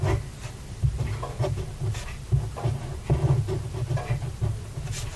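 Fineliner pen scratching across paper in many short, irregular strokes as small patterns are drawn, picked up close to the microphone.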